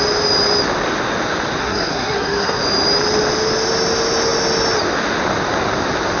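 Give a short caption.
Electric ducted fan of an E-flite Viper 90 RC jet heard from on board in flight: a steady whine over a rush of air.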